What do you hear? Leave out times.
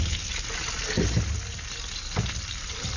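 Hot oil sizzling steadily in a frying pan as fried fish are moved to the plate.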